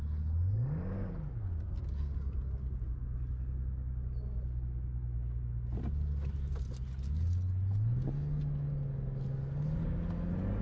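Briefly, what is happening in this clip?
Mercedes-Benz SL65 AMG's twin-turbo 6.0-litre V12 on the move with road noise. The revs fall away as the car slows and settle low and steady.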